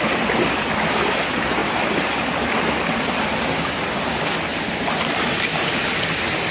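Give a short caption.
Steady rushing of a rocky stream's flowing water.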